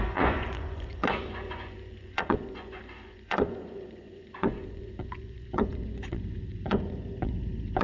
Corfu, Greece - Οur trip to Vidos Island
Recording of a piece made with a hydrophone in an old aqueduct by: Kostas, Mihalis, Eleni, Konstantina and Alex. 26/7/2022